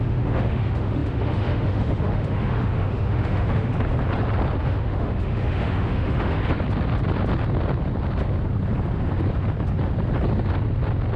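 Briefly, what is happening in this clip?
Wind buffeting the microphone over the steady low drone of a Triumph Bonneville T120's 1200 cc parallel-twin engine cruising at constant road speed.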